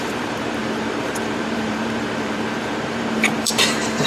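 Steady background hum with a constant low tone. A few light metallic clicks come near the end as the air impact wrench's motor housing and rotor are handled.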